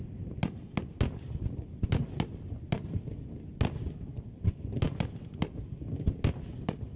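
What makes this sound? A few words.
fireworks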